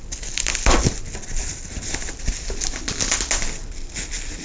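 Pink bubble-wrap packing bag crinkling and crackling as it is handled and opened by hand, with irregular crackles and a sharper one about a second in.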